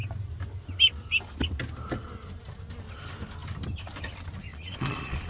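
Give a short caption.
A flock of meat chickens clucking and peeping.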